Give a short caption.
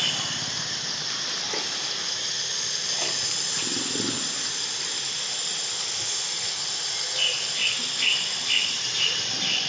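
Steady high-pitched drone of forest insects.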